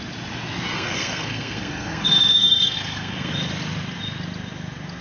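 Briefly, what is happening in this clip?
Road traffic: vehicle engines running and passing on a town street, a steady rumble.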